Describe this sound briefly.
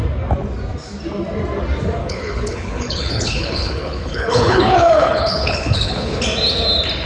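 Basketball being dribbled and bounced on a gym floor during a game, with players and spectators shouting, echoing in a large hall.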